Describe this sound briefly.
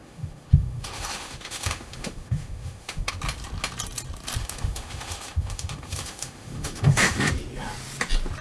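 Trading card packs being handled.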